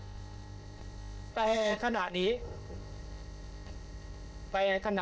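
Steady electrical mains hum, a low buzz with a stack of overtones, running under a man's amplified speech, which breaks off for about two seconds midway.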